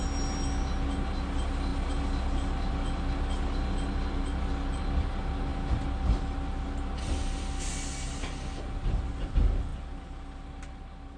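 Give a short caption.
Nissan Diesel PF6HT03 diesel engine of a NaGaRa 3 railcar running steadily under the floor as the car brakes to a stop, heard from inside the cabin.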